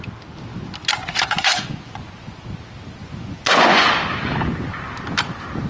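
A few sharp metallic clicks of the action being handled, then one shot from a UTAS XTR-12 12-gauge semi-automatic shotgun about three and a half seconds in, with a long echoing tail, followed by a couple more clicks near the end. The gun is fed light loads, which the shooter says don't reliably cycle its action.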